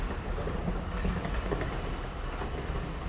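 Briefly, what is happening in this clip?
Melbourne trams running on the street tracks: a steady low rumble.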